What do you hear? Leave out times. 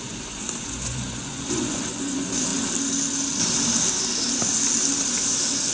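Tiny meatballs deep-frying in a miniature pot of hot oil.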